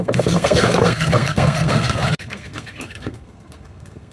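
Metal spoon stirring and scraping a wet chili sauce in a wooden mortar: a quick run of rough scrapes that stops abruptly about two seconds in.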